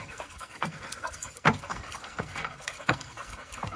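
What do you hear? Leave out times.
Yellow Labrador retriever panting as it climbs, over irregular footsteps knocking and thudding on wooden stair treads.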